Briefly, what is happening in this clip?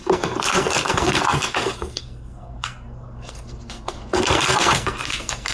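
Plastic packaging crinkling and rustling as it is handled: soft poly sleeves and foil pouches, in several bursts with short pauses and a few sharp crackles.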